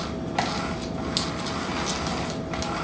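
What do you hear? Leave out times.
Claws of a walking cat ticking now and then on a hardwood floor: a few light, irregular clicks.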